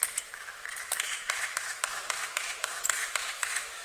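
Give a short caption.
Table tennis rally: a run of quick, sharp clicks of the ball on bats and table, over the hum of voices in the hall.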